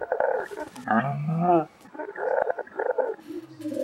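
A man roaring and growling without words: several rough, strained growls with short breaks between them, some rising and falling in pitch.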